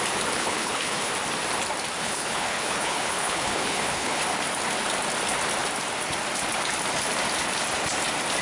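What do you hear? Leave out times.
Heavy rain pouring steadily onto flat rooftops and a terrace, a dense, even hiss of drops splashing on hard surfaces.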